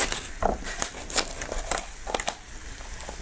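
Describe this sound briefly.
Frozen plastic cola bottle being squeezed and kneaded: the plastic crackles and the icy cola slush inside crunches in many sharp clicks, with melted cola splashing and dripping into a plastic tray.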